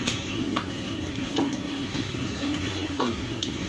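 Steel rolling pin rolled over a spread layer of hot peanut and jaggery chikki mass, with a handful of scattered clicks and knocks over a steady low hum.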